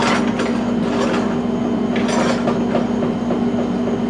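Irregular clicking and clattering of hard objects being handled, over a steady low hum.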